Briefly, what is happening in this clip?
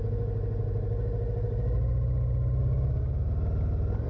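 Motorcycle engine running under way, its pitch rising as it accelerates a couple of times and dropping between.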